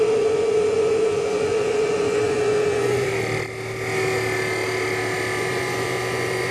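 A 24-volt, 1 hp electric motor running with a steady whine. As the wire-rope Prony brake is loaded to draw about 15 amps, the whine drops slightly in pitch about three seconds in and a higher tone joins it.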